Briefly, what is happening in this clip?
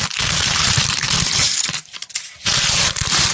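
Clear plastic parts bag of building bricks crinkling and tearing as hands pull it open.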